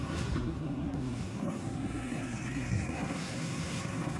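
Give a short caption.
A Doosan VC400 vertical machining center running through an automatic tool change on its 40-tool changer.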